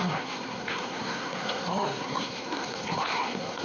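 Vizsla puppy and Weimaraner play-fighting, giving short dog vocalisations: a low call near the start, another about two seconds in, and a louder, sharper one about three seconds in.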